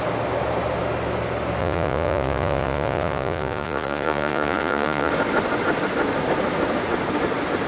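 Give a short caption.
G-scale model trains rolling on outdoor track.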